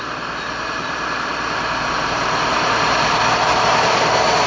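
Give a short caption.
DB class 218 diesel-hydraulic locomotive approaching and passing close by with a train of double-deck coaches.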